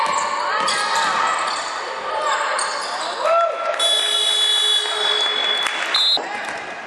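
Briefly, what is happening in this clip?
Basketball game sounds in a large echoing hall: the ball bouncing on the hardwood court and sneakers squeaking on the floor throughout.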